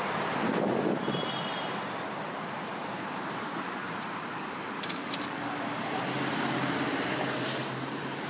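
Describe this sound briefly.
Road traffic noise from cars passing and idling in slow, backed-up traffic.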